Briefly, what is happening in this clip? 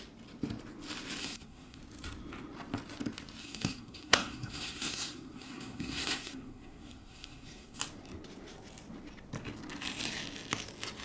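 A thin metal spatula scraping and prising between a flood-damaged watercolor and its fibrous backing board, with soft tearing of paper fibres as the failed adhesive lets the layers separate.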